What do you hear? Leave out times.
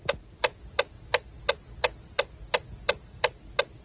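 2020 Honda Insight's turn-signal/hazard flasher ticking with the hazard lights on.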